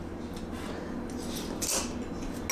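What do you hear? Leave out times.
Metal spoon clinking and scraping against a ceramic soup bowl while eating noodle soup: a few sharp clinks.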